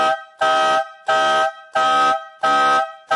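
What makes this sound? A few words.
air horn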